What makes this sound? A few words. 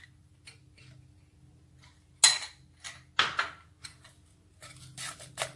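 spoon and bowl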